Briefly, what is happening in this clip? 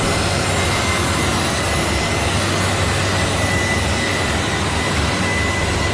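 Electric rotary polisher with a foam pad running steadily on windshield glass, a constant motor whine over a rushing noise, polishing dust, salt-water deposits and light scratches off the glass.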